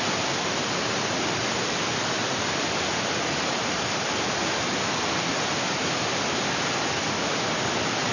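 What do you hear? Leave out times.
Water of a multi-tiered waterfall cascading over stepped rock ledges, a steady rush of falling water.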